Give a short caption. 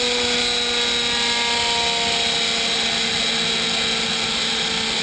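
Homemade gas turbine rig running with a steady whine.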